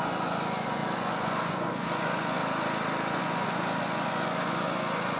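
John Deere riding lawn mower's engine running steadily while the mower drives along at speed.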